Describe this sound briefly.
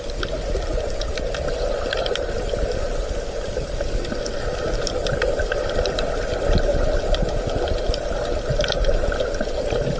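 Underwater sound picked up by a submerged camera.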